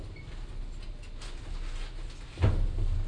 vancouver, burrard street, hotel elevator
big hotel, pretending to be fancy, hotel elevator, servants and janitors entering and exiting on different floors
soundmap international
social ambiences/ listen to the people - in & outdoor nearfield recordings